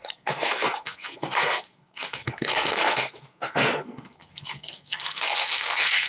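Foil wrapper of a hockey-card pack crinkling and being torn open, in a run of irregular rustling bursts.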